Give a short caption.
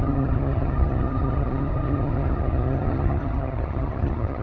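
New Holland tractor's engine running under way over a rough dirt track, heard from inside the cab, with scattered rattles and knocks.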